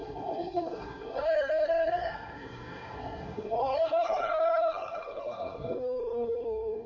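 Long, drawn-out wordless yelling from excited people: a call that rises then falls about one to two seconds in, then a louder long call from about three and a half seconds in that slowly falls in pitch and stops about six and a half seconds in.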